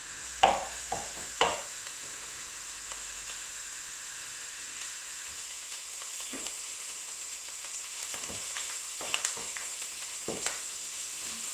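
Blanched dandelion greens sizzling low in hot oil in a non-stick frying pan. Two sharp clacks come about a half and one and a half seconds in, and softer knocks and stirring from a wooden spatula follow later.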